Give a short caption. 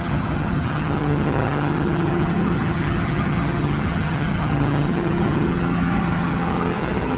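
BMW N52B30 three-litre naturally aspirated straight-six in an E86 Z4 Coupe 3.0si, driven hard on the road, its pitch rising as it revs and dropping back at each gear change, over and over.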